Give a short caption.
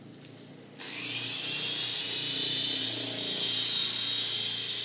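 Electric rotary car polisher with a foam pad running against a car door, buffing compound into dull paint.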